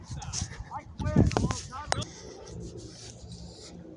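Geese honking: a quick series of short, arched calls in the first half, then quieter.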